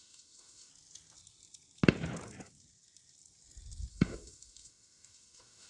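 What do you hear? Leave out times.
Burger patties sizzling on a grill pan over a wood fire.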